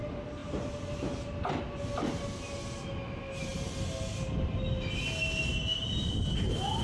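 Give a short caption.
Kintetsu limited express electric train pulling into a station platform and braking to a stop. A whine falls slowly in pitch as it slows.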